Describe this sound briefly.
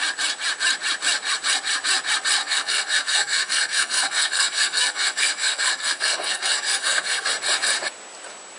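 Hand saw cutting through an antler tine in quick, even back-and-forth strokes.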